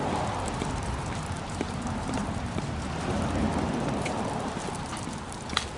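Light rain and walking noise on a wet sidewalk: a steady hiss over a low rumble, with scattered sharp ticks, the sharpest about five seconds in.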